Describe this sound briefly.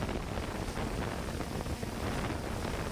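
Steady rushing noise of a 3DR Solo quadcopter's propellers and motors in flight, with wind buffeting the camera microphone and a faint steady hum underneath.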